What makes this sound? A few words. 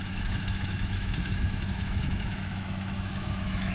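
combine harvester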